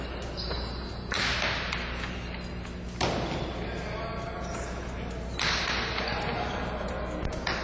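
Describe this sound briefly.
Jai-alai rally.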